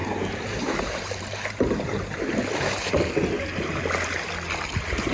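Kayak paddling: a double-bladed paddle dipping and pulling through calm water with splashing and dripping, and a sharp tap with each stroke about every second and a half.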